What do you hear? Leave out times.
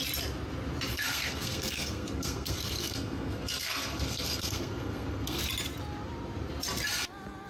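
Tableware clinking during a meal.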